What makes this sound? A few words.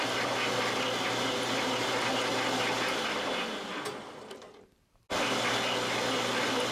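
metal lathe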